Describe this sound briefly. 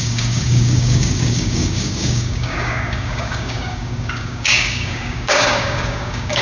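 Felt-tip marker pen rubbing across paper in strokes.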